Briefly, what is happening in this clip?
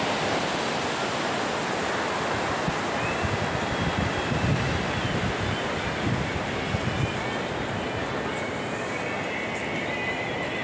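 Ocean surf washing steadily onto a sandy beach.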